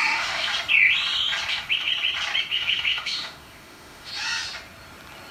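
Wild bird calls from a New Guinea nature documentary, played through a television's speaker. There is a swooping call about half a second in, then a fast run of repeated notes, and a short burst of sound near the end.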